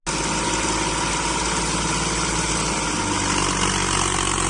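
1962 Massey Ferguson 35 tractor's diesel engine running steadily while it pulls a harrow through tilled soil, its exhaust smoking under the load.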